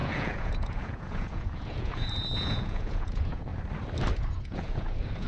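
Wind buffeting the helmet camera's microphone over the rattle of a downhill mountain bike running fast on a dry dirt trail, with repeated clicks and knocks from the bike over bumps. A brief high squeal comes about two seconds in.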